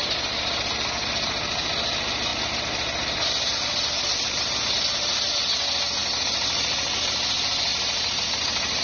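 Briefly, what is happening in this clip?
Homemade engine-driven circular saw rig running steadily as its large blade rips hardwood planks: a high cutting whine over the engine's low drone.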